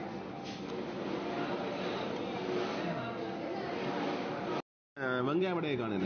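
Indistinct talking throughout. The sound cuts out completely for a moment near the end, then a man's voice comes in with a pitch that swings up and down.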